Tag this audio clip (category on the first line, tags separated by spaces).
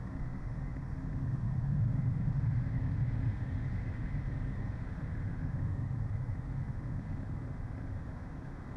Soundscapes > Nature
nature weather-data field-recording Dendrophone natural-soundscape raspberry-pi artistic-intervention modified-soundscape soundscape data-to-sound phenological-recording alice-holt-forest sound-installation